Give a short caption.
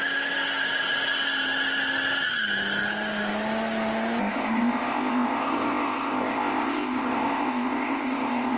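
BMW E36 saloon's straight-six doing a burnout: the engine is held at high revs while the rear tyres spin with a steady, high tyre squeal.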